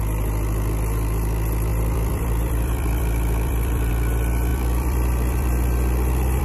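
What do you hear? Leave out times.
Massey Ferguson 385 tractor engine running steadily, driving a super seeder.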